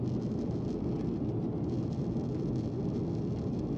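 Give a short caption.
Jet airliner cabin noise at a window seat: a steady, loud rush of engines and airflow, deep and even, with a faint low hum underneath.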